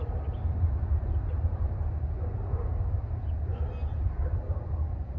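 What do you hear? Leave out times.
Steady low rumble of a freight train moving away in the distance, with a few faint bird chirps.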